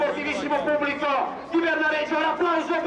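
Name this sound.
speech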